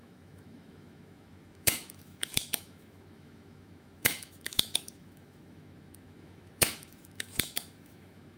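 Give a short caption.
Spring-loaded desoldering pump (solder sucker) being fired and re-cocked while clearing solder from an IC's pins.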